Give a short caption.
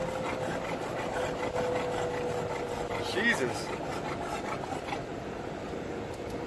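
Car air conditioning blaring inside a truck cab over the vehicle's running noise, with a faint hum that sinks slowly in pitch. An Olde English bulldog pants close by.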